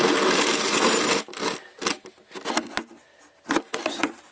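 Metal parts and tools being handled: a loud scraping rustle for about a second and a half, then a scatter of short clicks and knocks.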